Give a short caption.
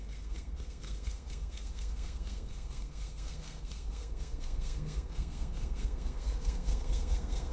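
Blended bird-feed powder being sifted through a mesh sieve in an aluminium bowl: a steady rubbing rasp made of many quick strokes.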